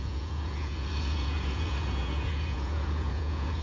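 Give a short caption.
Diesel locomotive's engine running with a deep steady hum as the train draws slowly into a station.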